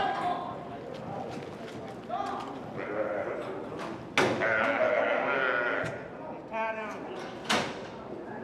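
A roped calf bleating while it is thrown and tied, mixed with people shouting, and a few sharp knocks: the loudest comes about halfway through.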